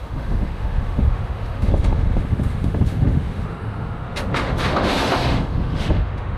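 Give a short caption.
Vehicle engine running with a heavy low rumble.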